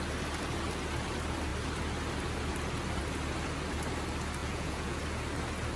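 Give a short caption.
Heavy rain pouring steadily, with occasional sharp ticks of single drops landing close by.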